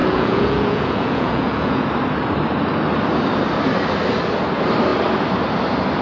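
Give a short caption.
Steady city street traffic.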